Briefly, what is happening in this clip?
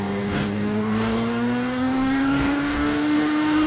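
Motorcycle engine accelerating in a film soundtrack.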